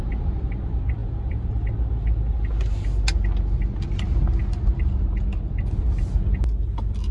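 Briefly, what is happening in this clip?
Car cabin while driving on a wet road: steady low engine and tyre rumble.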